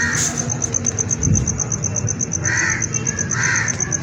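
A crow cawing three times: once at the start, then twice about a second apart in the second half. Under it a cricket chirps steadily in a fast, even high pulse.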